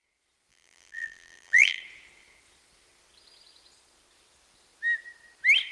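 Northern bobwhite calling twice, about four seconds apart: each call is a short whistled note followed by a loud, sharply rising whistle, the 'bob-white'. A faint chirp from another bird comes between the calls.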